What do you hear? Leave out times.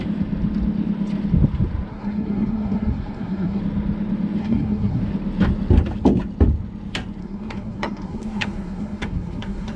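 Outboard motor running steadily at low speed, a constant low hum, with scattered sharp knocks and clicks of handling on an aluminium boat.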